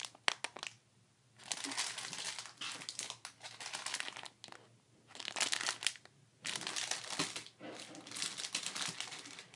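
Plastic packets of rubber loom bands crinkling as they are handled, in several bursts with short pauses between.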